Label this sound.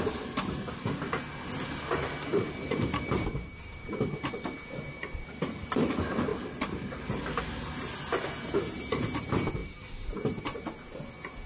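mask machine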